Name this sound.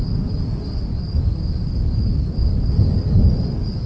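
thunder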